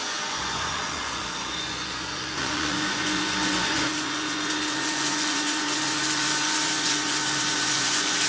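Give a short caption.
Hoover Turbomaster U4362 upright vacuum cleaner running on carpet: a steady motor hum with a continuous hiss of air.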